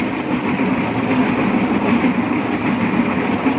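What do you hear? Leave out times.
Marais micro-trenching machine's saw blade cutting a narrow slot into the road surface, engine running under load: a steady grinding drone that does not change.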